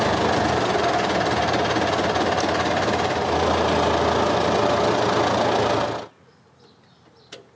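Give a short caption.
David Brown 990 Selectamatic's four-cylinder diesel engine running steadily just after starting.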